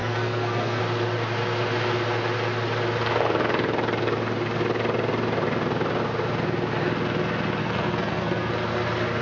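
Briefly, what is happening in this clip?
Helicopter descending to land, its rotor and engine noise steady throughout, with a strong low drone under a broad rushing noise.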